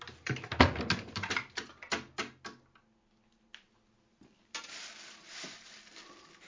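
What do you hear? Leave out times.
Kitchen handling clatter.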